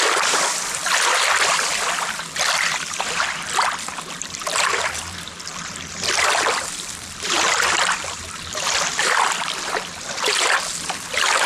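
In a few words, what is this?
lake waves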